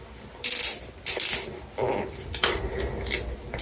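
Ratcheting clicks of a Revlon Kiss Cushion Lip Tint pen's twist-up barrel being turned to push the tint up to the cushion tip: two short bursts about a second in, then a few faint ticks.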